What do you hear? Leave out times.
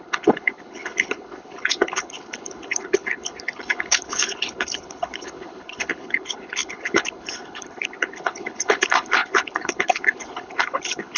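Close-miked chewing and biting of crispy fried chicken: crackling crunches of the breading mixed with wet mouth sounds.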